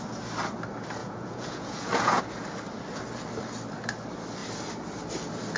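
A paintbrush working oil paint: one brief scratchy rustle about two seconds in and a few soft ticks, over a quiet steady hum.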